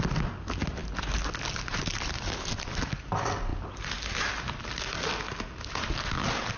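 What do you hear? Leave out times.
Plastic wrapping film crinkling and tearing as a parcel is cut open with a pocketknife and unwrapped by hand: a dense, irregular run of crackles.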